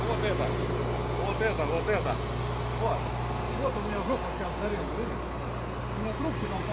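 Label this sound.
engine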